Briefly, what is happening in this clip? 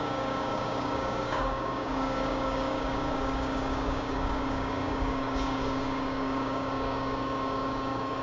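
An 18 x 72 Landis universal cylindrical grinder running with a steady electric hum from its motors, holding several even tones.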